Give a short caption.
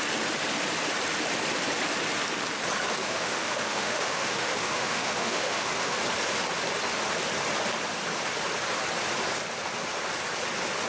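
Small rocky forest stream rushing and splashing over boulders, a steady wash of water noise.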